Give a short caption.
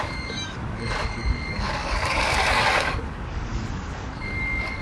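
1:16 scale radio-controlled M32 Sherman recovery tank working its crane boom and driving. A steady high-pitched whine starts and stops several times over a continuous low running noise.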